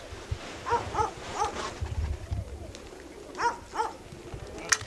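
A few short, distant animal calls in quick pairs, over a low rumble.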